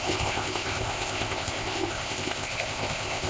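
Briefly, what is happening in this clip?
Koi pond water trickling and running steadily.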